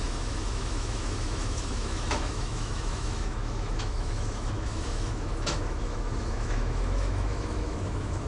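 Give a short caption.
Heavy farm machinery running with a steady low engine rumble and a rattling, clattering haze over it.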